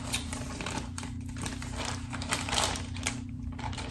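Tissue paper and a paper gift bag crinkling and rustling in irregular bursts as the tissue is pulled out by hand, gently and without tearing.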